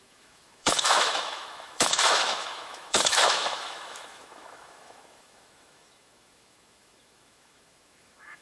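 A duck quacks once, then a shotgun fires three shots about a second apart, each echoing and dying away over a couple of seconds. A faint short call comes near the end.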